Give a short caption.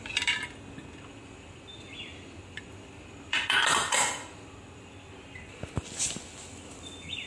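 Metal screw-on lid clattering and clicking against a glass jar as it is put on and closed.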